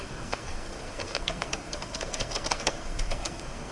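Computer keyboard keys being typed as a password is entered: a quick, uneven run of key clicks.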